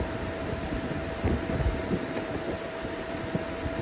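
Inside the cabin of an air-conditioned coach bus at highway speed: a steady rumble of engine and road noise with a constant whine over it.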